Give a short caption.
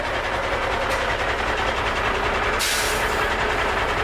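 Plastic Bruder toy trucks rolling on a wooden floor, a steady rumble of the wheels.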